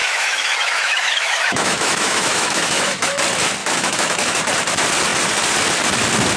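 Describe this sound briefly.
Firecrackers banging and crackling again and again over the noise of a dense street crowd's voices.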